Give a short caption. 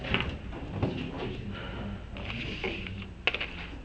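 Papers rustling and being handled on a lectern and desks, with a few sharp knocks.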